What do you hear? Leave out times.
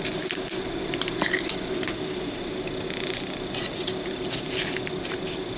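Trading cards and clear plastic card holders being handled on a tabletop: scattered light clicks and rustles over a faint steady background hum.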